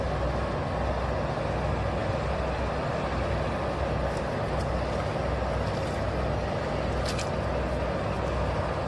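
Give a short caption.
Steady rushing of water from a dam outlet, with a low, evenly repeating throb underneath and a few faint clicks.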